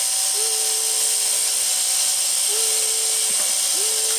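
Electric food processor running steadily at full speed, with a constant high whine from the motor, puréeing green chili and ginger paste while oil is poured in through the feed tube.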